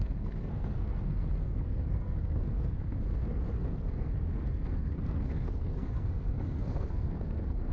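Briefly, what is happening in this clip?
Wind buffeting the microphone of a camera riding on a moving road bike.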